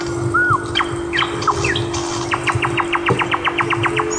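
A small bird chirping: a few short arched and falling whistled notes, then a fast trill of quick even notes about two and a half seconds in, and brief high peeps near the end, over a steady low hum.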